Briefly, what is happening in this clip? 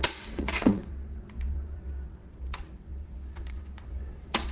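Plastic snap-fit clips of a Huawei B612 router's casing clicking loose as a pointed tool pries along the seam, with small scraping ticks of the tool on the plastic. There are several sharp clicks.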